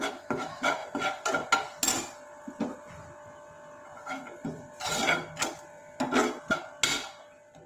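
Metal spoon scraping and stirring spice powders (chili, coriander, turmeric) with fenugreek as they roast in a little oil in a non-stick pan, in irregular strokes with a quieter pause in the middle. This is the masala being sautéd on a low flame until its raw smell goes.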